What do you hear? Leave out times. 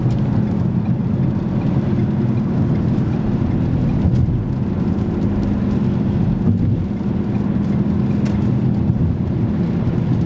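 Car driving at highway speed, heard from inside the cabin: a steady low rumble of tyres and engine.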